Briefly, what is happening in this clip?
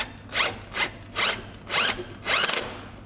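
Handheld cordless power tool running in a string of short bursts.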